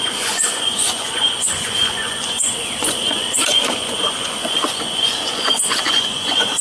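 A steady high-pitched insect drone, with short high chirps about once a second, over soft clicks and rustles from a knobby spare tire and a nylon ratchet strap being handled.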